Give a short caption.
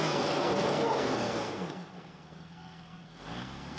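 Jeep TJ engine revving in repeated bursts as it climbs a steep, rutted off-road track, the pitch rising with each push of the throttle.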